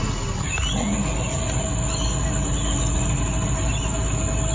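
Outdoor ambience: a steady high-pitched insect drone over a low rumble, with a few faint bird chirps.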